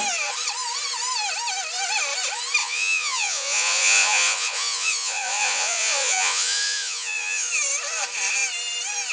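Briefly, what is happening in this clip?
A Dremel rotary tool with a cutting disc grinding into a wooden hull, its motor pitch sagging and recovering as the disc bites into the wood.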